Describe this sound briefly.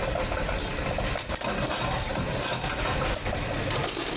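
Metal clinking and clattering as bent steel handles, rivets and a steel bowl are handled, over workshop machinery.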